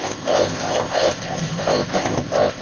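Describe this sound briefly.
Pieces of snakehead (murrel) fish being washed by hand in a basin of water: repeated splashing and sloshing.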